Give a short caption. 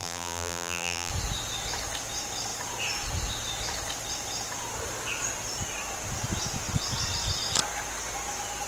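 Outdoor ambience: a steady high insect drone with scattered bird chirps, and now and then light clicks and soft knocks from hands handling prawns in a basin of water.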